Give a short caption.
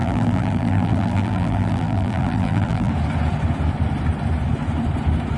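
Rice combine harvester running steadily as it cuts standing rice close by: an even, loud engine drone with a low hum that holds throughout.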